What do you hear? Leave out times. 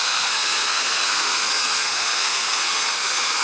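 Titanium Volcano cone fountain (SkyLine SL08) spraying titanium sparks with a steady hiss.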